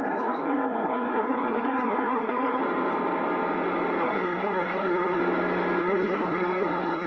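A loud, steady drone of several tones held together, gong-like, that cuts in suddenly and holds without fading; its lowest tone grows stronger about four and a half seconds in.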